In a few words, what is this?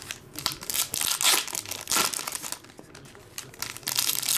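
foil wrapper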